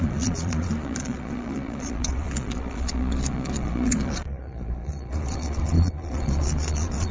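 Repeated scraping and rubbing of a hand scraper against rusty, greasy steel around a wheel loader's bucket-cylinder pin, in short irregular strokes. A steady low hum sits under it and stops about halfway through.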